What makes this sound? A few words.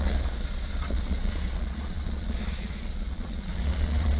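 truck engine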